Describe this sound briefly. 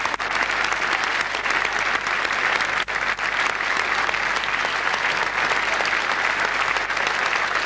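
Audience applauding.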